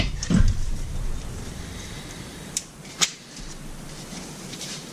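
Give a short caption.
Workbench handling noise from an aluminium outboard piston and tools: uneven knocks, rubs and clicks as the parts are picked up and set down.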